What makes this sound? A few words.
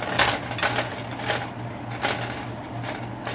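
spatula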